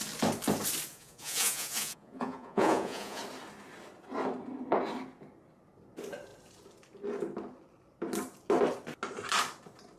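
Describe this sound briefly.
IKEA GLIS plastic storage boxes and lids being handled and stacked on a table.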